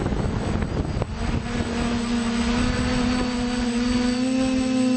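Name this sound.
quadcopter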